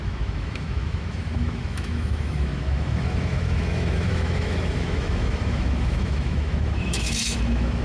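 Steady low rumble of road traffic, with a short sharp hiss about seven seconds in.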